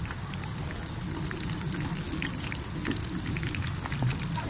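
Besan-battered spinach-and-paneer pakoras deep-frying in hot oil in a kadhai, the oil sizzling with a steady crackle of many small pops as a spoon turns them over.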